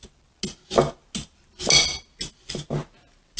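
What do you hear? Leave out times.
Speed peeler scraping strips of skin off a cucumber in short, separate strokes.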